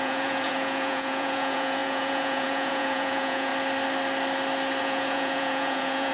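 Ringling Brothers cannon hot-air popcorn popper running: the fan blows a steady rush of hot air with a constant motor hum while the unpopped kernels heat in the barrel, before popping begins.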